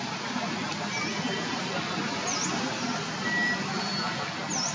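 Steady outdoor background noise with a few short, high-pitched chirps on top, two of them quick dips and rises in pitch about halfway through and near the end.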